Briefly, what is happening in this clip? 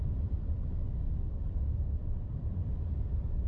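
Volvo FH 460 truck's 13-litre six-cylinder diesel and road noise, a steady low rumble while driving at a constant pace.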